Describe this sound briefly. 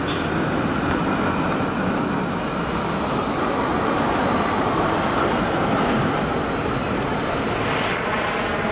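Munich city tram passing close by: the rumble of its wheels on the rails swells and fades.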